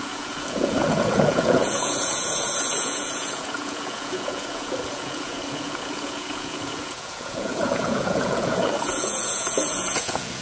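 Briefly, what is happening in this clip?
Scuba diver breathing through a regulator underwater.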